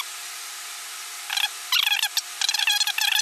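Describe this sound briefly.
Wet squelching and squeaking of grease as a tapered roller bearing is hand-packed, pressed into a palmful of grease and worked around so the grease is forced through the rollers.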